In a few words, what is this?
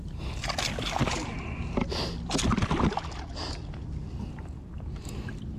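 surf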